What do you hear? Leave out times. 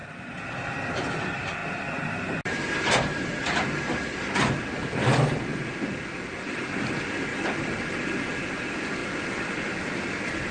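Borewell drilling rig's motors running steadily with a hum, turning and pressing the drill pipe down into the bore.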